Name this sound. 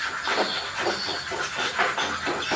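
contact paper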